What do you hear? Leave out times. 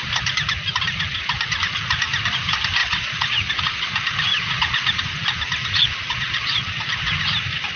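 Bittern nestlings begging: a dense, fast stream of short high-pitched chirps over a steady low hum.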